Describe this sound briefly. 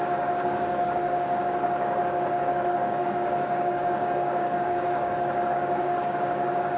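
Metal lathe running steadily at slow speed with a constant gear whine, its carriage feeding along under the leadscrew as a single-point tool cuts an ACME thread on a steel shaft.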